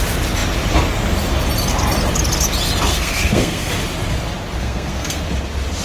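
Stroller wheels rolling over the entrance floor and ribbed doormat with a steady low rumble, and a single knock a little under three and a half seconds in.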